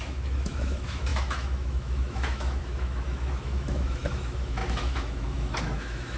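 Pieces of chopped onion dropped by hand into a pot of hot broth, giving several short plops and splashes, over a steady low rumble.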